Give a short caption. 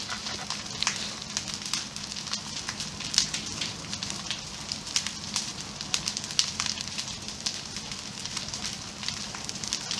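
A burning ATV crackling and hissing, with frequent sharp pops and snaps as the flames eat through its plastic and tyres.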